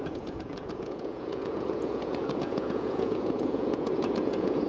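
1½-inch-scale ride-on train rolling along its track: a steady rumble with scattered sharp clicks of the wheels over the rail joints.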